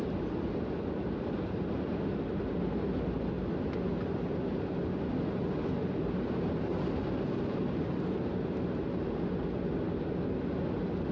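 Steady road and engine noise inside the cabin of a diesel Mitsubishi Pajero driving at highway speed.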